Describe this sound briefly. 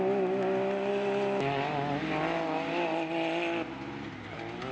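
Engine of a sport side-by-side UTV racing on a dirt track.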